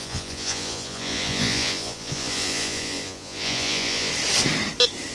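Metal detector search coil dragged over leaf litter and dirt, rustling and scraping in two long spells. Near the end, the Teknetics Eurotek Pro metal detector gives one short beep, its signal for a metal target under the coil.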